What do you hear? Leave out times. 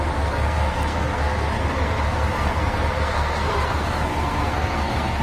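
Fire trucks' diesel engines idling, a steady low rumble that holds level throughout.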